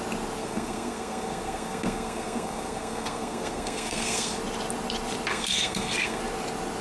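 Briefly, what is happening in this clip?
Scattered light clicks and taps from handling a small plastic N scale turnout and hookup wire on cardboard.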